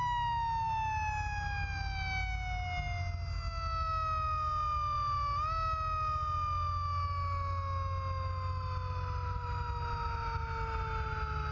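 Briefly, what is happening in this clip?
Fire engine siren wailing slowly up and down around one pitch.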